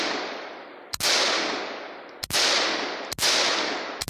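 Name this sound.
rifle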